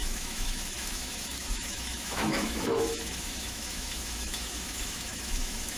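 Bacon sizzling in a frying pan, a steady hiss of spitting fat. About two and a half seconds in comes one brief, louder sound from the room.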